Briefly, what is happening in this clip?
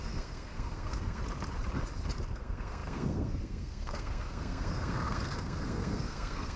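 Wind rushing over the microphone of a mountain bike rider at speed, with the tyres rolling on the dirt trail and brief knocks and rattles from the bike over bumps.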